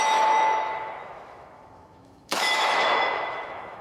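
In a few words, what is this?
revolver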